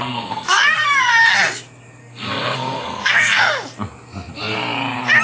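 Children's breathy, panting laughter and high, swooping squeals in three bouts, with gasping breaths between them.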